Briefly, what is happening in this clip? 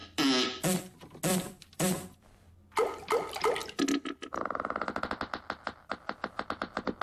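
Comic fart-like noises. Several short, pitched blasts come first.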